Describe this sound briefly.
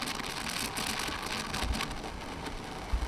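Petrus PE3320 espresso machine's steam wand, fitted with its wide tip, frothing milk in a stainless steel pitcher: a steady hiss with crackling as air is drawn into the milk, whipping it into a thick, very foamy, cappuccino-like froth.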